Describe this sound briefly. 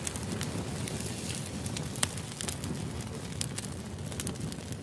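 Wood fire of split boards burning: the flames make a steady low rushing under frequent crackles.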